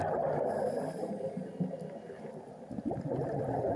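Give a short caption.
Scuba diver breathing through a demand regulator underwater: a short hiss on each inhale.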